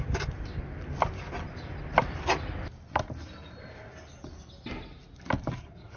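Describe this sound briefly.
Chickens clucking and calling.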